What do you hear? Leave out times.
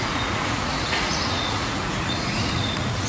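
Steady outdoor street background noise with faint, short bird chirps now and then and a few light clicks.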